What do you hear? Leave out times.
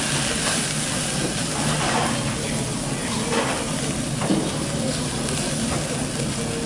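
Offal (horumon) sizzling on a wire grill over a charcoal shichirin, its dripping fat flaring up in flames, with a steady hiss and a few short pops.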